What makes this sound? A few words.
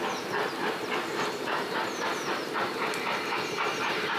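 steam locomotive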